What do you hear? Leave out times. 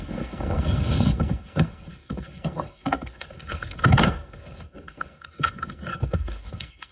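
Schroth Quick Fit racing harness being handled: nylon webbing rustling and sliding, with irregular clicks and knocks from its metal buckles and latch plates.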